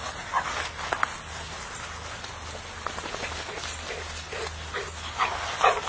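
Labrador puppies giving short yips and whines, several in quick succession near the end.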